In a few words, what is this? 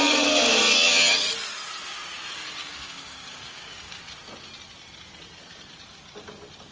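angle grinder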